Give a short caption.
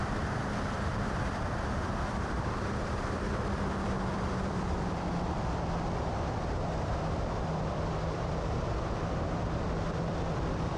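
Motorcycle engine running at a steady cruise under a constant rush of wind and road noise.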